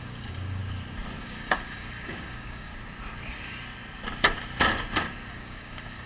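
A few sharp knocks and clatters, one about one and a half seconds in and a quick cluster about four and a half seconds in, over a low steady hum of engines.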